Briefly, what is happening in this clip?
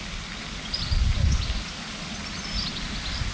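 Outdoor ambience.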